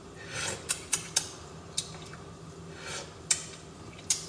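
Sauce being tasted from a spoon: a couple of soft sips and a handful of small, sharp clicks, all faint.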